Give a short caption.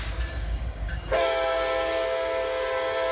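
Diesel locomotive's multi-chime air horn sounding four blasts, two long, one short, one long: the pattern of the signal for a grade crossing.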